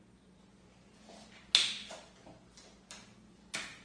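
A marker on a whiteboard making a few short, sharp clicks and taps over quiet room tone, the loudest a little under two seconds in.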